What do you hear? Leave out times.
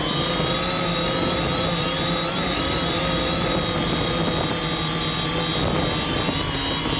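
Octocopter's electric motors and propellers whining steadily as it flies, several tones drifting up and down in pitch with the throttle, with a steady high whine over them. One of the motors is failing, and the uploader puts the noise down to that failing motor.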